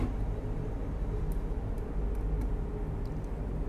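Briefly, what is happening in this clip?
Steady low rumble with a faint hum, and a few faint clicks.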